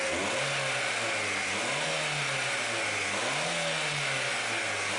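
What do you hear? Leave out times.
Volkswagen Gol's AP four-cylinder engine revved by hand at the throttle linkage.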